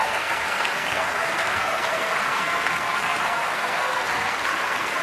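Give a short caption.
A large audience applauding, steady and unbroken.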